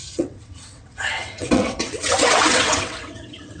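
Kitchen tap running and splashing over vegetables being washed in the sink, the splashing swelling loudest around the middle and easing off toward the end, with a couple of light knocks early on.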